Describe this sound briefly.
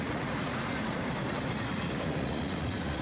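Train cars rolling past on the rails, a steady, loud clatter of wheels over the track.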